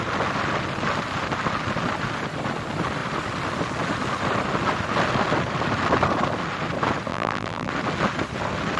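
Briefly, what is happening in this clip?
Rough sea surf breaking and washing over a rocky shore: a loud, continuous rush of white water that swells as each wave breaks.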